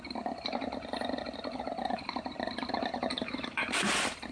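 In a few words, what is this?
dab rig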